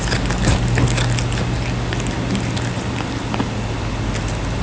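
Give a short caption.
A cat chewing diced cucumber: irregular crunching clicks that come in clusters as it bites and chews the pieces.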